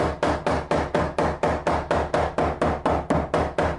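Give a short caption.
Mallet striking a stainless steel mesh grid on a wooden workbench.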